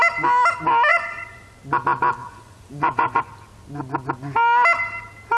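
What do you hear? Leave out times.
Hand-blown Canada goose call sounding a string of imitation honks and clucks, each note breaking in pitch.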